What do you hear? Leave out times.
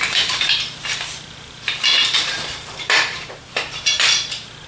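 Wooden parts of a folding bow saw and its thin metal tensioning rod clicking, knocking and scraping as the saw is fitted together by hand. The knocks are irregular.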